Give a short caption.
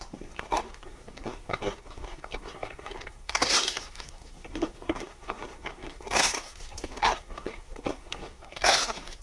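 Close-miked crunching and chewing of a crispy mango croffle (croissant-dough waffle).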